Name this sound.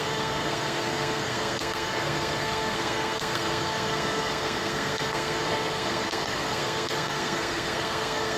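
oscilloscope button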